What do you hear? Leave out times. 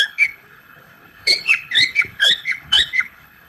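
Cockatiel chattering.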